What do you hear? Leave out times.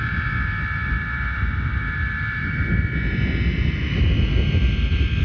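Homemade Aeolian harp with fishing-line strings on a plastic-pipe frame, sounding in the wind: a chord of several steady high overtones over a low rumble of wind on the microphone.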